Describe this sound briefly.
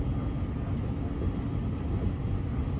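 Aoimori Railway electric train running at speed, heard from inside the carriage.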